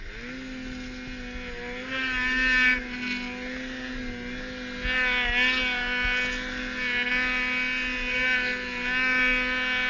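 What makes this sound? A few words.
snowmobile engine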